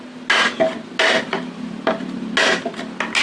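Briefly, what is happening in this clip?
Hammer blows nailing a wooden plank to a plywood box: about ten sharp strikes, unevenly spaced and some in quick succession, each with a brief ring.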